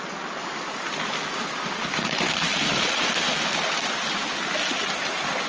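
Steady faint rush of a tall waterfall, with a swell of crackling clatter about one and a half seconds in that fades over the next two seconds: a chunk of ice breaking off the frozen cliff face and falling.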